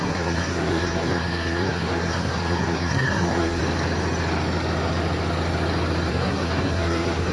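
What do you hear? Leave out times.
Borewell drilling rig at work with its ELGi PG 1200S-330 diesel-driven screw air compressor running: a loud, steady low drone with an even rush of noise above it.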